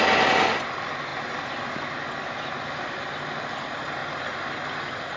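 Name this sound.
tractor engine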